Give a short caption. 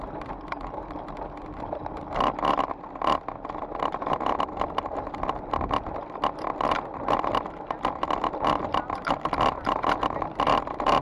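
Electric mountain bike rolling down a rocky gravel track: tyres crunching over stones and the bike rattling over bumps, while it coasts with the pedals still.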